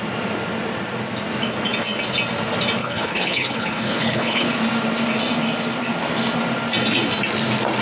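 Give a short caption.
A gas wok burner running steadily under oil and sauce sizzling in a carbon-steel wok while mapo tofu cooks. A steel ladle clinks and scrapes against the wok, and the sizzling flares up louder a few times.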